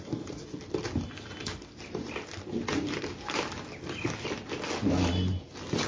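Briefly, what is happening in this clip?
Crinkling and crackling of a plastic courier mailer bag as fingers pick at it.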